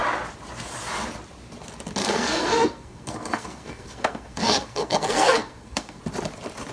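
Zipper on a laptop backpack's padded compartment being pulled open, running around the curved edge in several pulls with short pauses between them.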